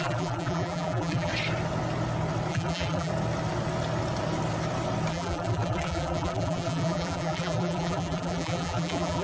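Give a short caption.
Kitchen tongs clicking and scraping now and then against a frying pan as green beans and ground beef are stirred, over a steady low hum.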